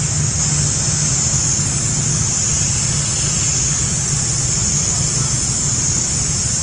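Steady outdoor background noise: a constant high hiss over a low rumble, with no separate sounds standing out.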